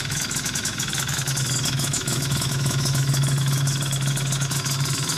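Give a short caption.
Piaggio Zip SP's two-stroke engine, tuned with a Malossi 172 cylinder kit and a PM Tuning expansion-chamber exhaust, breathing through an under-seat air filter, idling steadily on its first run.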